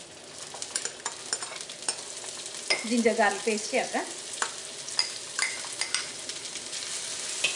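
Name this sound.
frying onions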